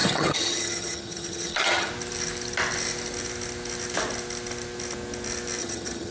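A few light clicks and taps as a chrome roll bar is handled and set against the plastic bed of an RC pickup truck body, the loudest about two seconds in. A steady faint hum runs underneath.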